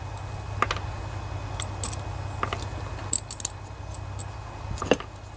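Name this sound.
carburetor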